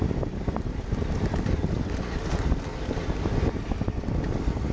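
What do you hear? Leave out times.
Adventure motorcycle engine running while riding a rough dirt road, with wind buffeting the microphone and scattered knocks from the bumpy surface.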